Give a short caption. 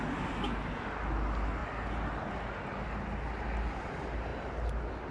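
Steady road traffic noise from cars driving past on a multi-lane road, with a continuous low rumble.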